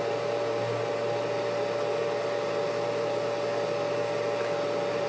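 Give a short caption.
Andis bonnet hair dryer's blower running and inflating the soft hood through its hose.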